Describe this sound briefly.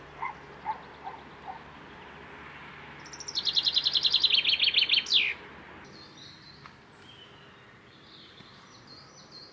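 Songbird singing.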